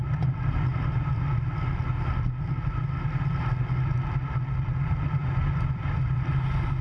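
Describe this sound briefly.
Wind buffeting the microphone of a handlebar-mounted action camera on a moving road bike, a steady loud low rumble mixed with tyre and road noise.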